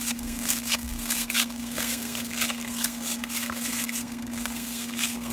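A stack of 1989 Fleer cardboard baseball cards being thumbed through by hand, cards sliding and flicking against each other in quick, irregular rustles and clicks. A steady low hum runs underneath.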